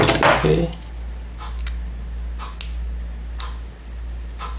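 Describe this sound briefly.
Scissors cutting through a strip of double-sided tape.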